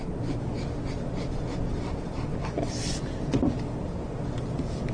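Graphite pencil scratching lightly across drawing paper in short strokes, with one short knock about three and a half seconds in.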